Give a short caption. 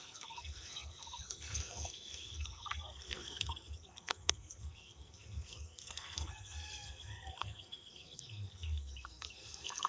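A few short wet splashing and scuffling bursts as a freshly caught fish flaps in the hands and on the wet mud while it is unhooked, between stretches of quiet outdoor background.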